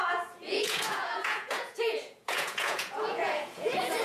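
Several sharp hand claps in the middle, among children's voices.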